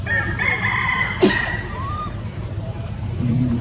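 A rooster crowing once, the crow lasting a little over a second and ending with a sharp click. Small birds chirp again and again in the background.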